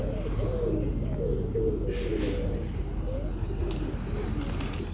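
Domestic pigeons cooing, several calls overlapping continuously.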